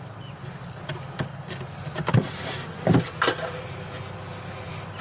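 Bellows bee smoker puffed three times in quick succession about two and a half seconds in, blowing smoke over the opened hive, over a steady low hum.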